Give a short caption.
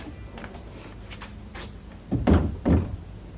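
Wooden door being handled.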